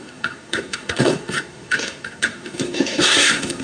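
Small metal carburetor parts clicking and clinking as they are handled, with one louder clink about a second in and a short scraping rustle a little after three seconds.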